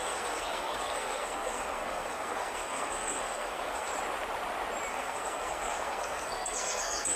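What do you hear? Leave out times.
Forest stream ambience: a steady wash of flowing water under a high, thin insect drone.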